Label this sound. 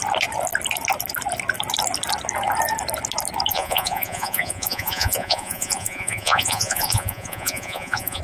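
water fountain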